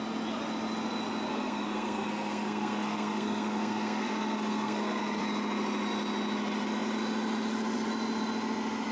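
Scale diesel truck engine sound from an RC truck's sound module, a steady idling hum played through the model's small speaker.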